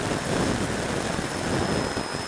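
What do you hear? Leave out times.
Whine of a Radjet RC plane's 3800kv brushless motor and 5x5 propeller, with heavy wind rush, heard from the camera mounted on the plane in flight.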